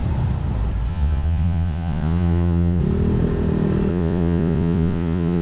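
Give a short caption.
Vehicle engine running under load.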